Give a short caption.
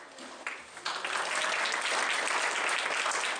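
Congregation applauding. A few scattered claps come first.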